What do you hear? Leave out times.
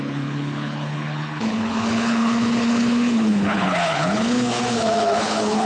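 Several hill-climb race car engines heard one after another, each running at high revs, climbing in pitch through the gears and dropping sharply on lift-off and downshifts.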